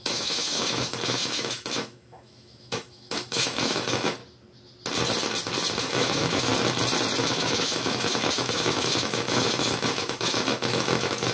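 High-voltage arc from a TV flyback transformer crackling across the gap between its output leads and a wire on a microwave-oven capacitor, a fast run of sharp snaps. It comes in stretches: about a second and a half near the start, a few short bursts around two and a half to three and a half seconds in, then continuous from about four and a half seconds in.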